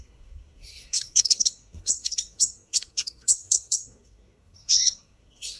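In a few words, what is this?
sunbird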